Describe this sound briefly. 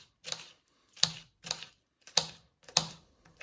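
Kitchen knife chopping a red bell pepper on a bamboo cutting board.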